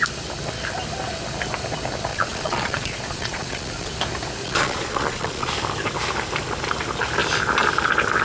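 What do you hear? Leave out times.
Chicken soup bubbling at a boil in a steel wok around a whole chicken: a steady bubbling hiss with scattered sharp pops and clicks.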